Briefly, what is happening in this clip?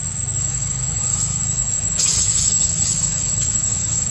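Outdoor ambience: a steady high-pitched insect drone over a low rumble, with scattered faint clicks.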